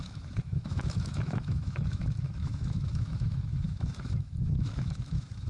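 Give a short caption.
Mountain bike ridden fast down a dry, rough dirt trail: wind buffeting the camera's microphone, tyres crunching over dirt and dry leaves, and the bike knocking and rattling over bumps.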